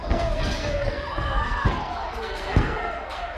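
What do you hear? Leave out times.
Thuds on a wrestling ring's mat, a few of them sharp and loud, as bodies hit the canvas during a pin attempt. Shouting voices rise and fall around them.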